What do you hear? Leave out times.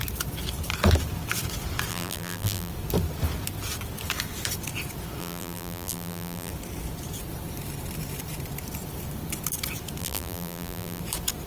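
Small craft scissors snipping paper in scattered single cuts, separated by quiet stretches, as a small word bubble is cut out of card stock.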